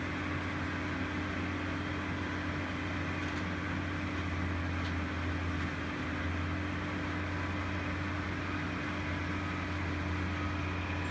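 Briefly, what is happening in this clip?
Truck-mounted crane's diesel engine running steadily under load as it lowers a cut section of trunk.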